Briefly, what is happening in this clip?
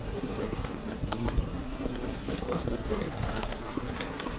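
Mountain bike riding over bumpy grass: tyres rumbling and the bike rattling, with wind buffeting the microphone.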